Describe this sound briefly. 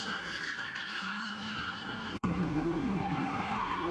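Car tyres squealing without a break while a car spins sideways in tyre smoke, with its engine revving underneath; the squeal wavers in pitch.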